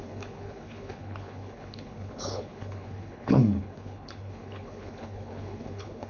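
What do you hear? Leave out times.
A man eating noodles close to the microphone: chewing, with a few short wet mouth noises.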